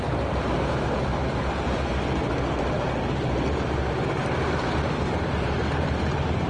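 Steady engine drone and rushing hiss inside an aircraft cabin in flight, a low constant hum under an even noise.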